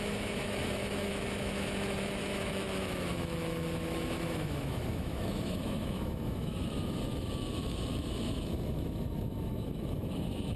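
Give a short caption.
Electric motor and propeller of a Skywalker FPV plane heard from the onboard camera, a steady whine over a constant rush of air.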